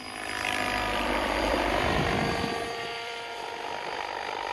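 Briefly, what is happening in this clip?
Protos 770X Evo electric RC helicopter in flight: the rotors and motor whine, and their pitch slides up and down as it manoeuvres.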